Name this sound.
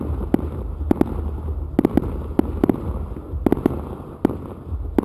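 fireworks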